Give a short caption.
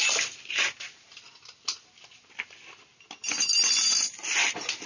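A metal tool clinking, knocking and scraping against a scooter's cast alloy wheel rim while the tyre is worked off. The knocks are irregular.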